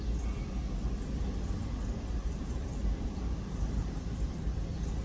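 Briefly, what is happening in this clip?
Steady low rumble of road traffic and the idling car, heard from inside the car while it waits at a red light, with cross traffic driving past in front.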